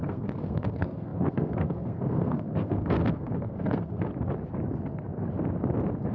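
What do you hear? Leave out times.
Steady wind buffeting the microphone of a camera on a moving bicycle, with occasional short sharp knocks.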